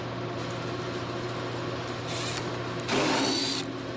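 Cordless driver spinning in two short runs: a brief faint whir about two seconds in, then a louder whine for under a second, its pitch rising and falling. A steady low hum runs underneath.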